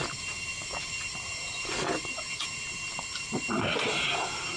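Close-up eating sounds: a slurp of broth from a steel spoon at the start, then a few sharp clicks and mouth sounds, with a longer wet burst about four seconds in.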